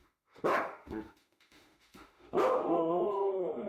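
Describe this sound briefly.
Siberian husky vocalizing.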